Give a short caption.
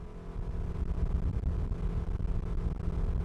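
Motorboat engine running steadily at speed, with the rush of water and wind under it.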